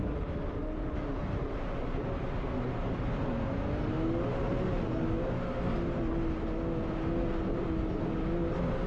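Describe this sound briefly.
Can-Am side-by-side's engine running under load while driving across sand, heard from inside the open cab. Its pitch rises and falls several times with the throttle, over a steady low rumble and rush of noise.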